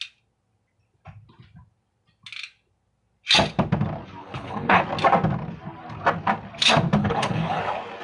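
Two Beyblade Burst spinning tops, one a custom Drago Fafnir, launched together with ripcord launchers about three seconds in. They then whir and rattle around a plastic stadium, with several sharp clacks as they collide.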